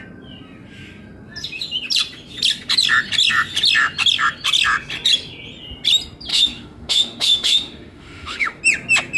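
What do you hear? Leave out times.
Javan myna singing: bursts of rapid, repeated chattering notes and whistles, with short pauses between bursts.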